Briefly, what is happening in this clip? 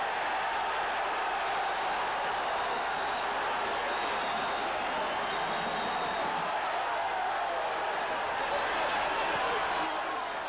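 Football crowd cheering a goal.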